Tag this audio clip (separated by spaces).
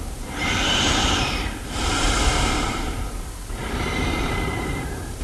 evil dripping echo creepy dark demon scary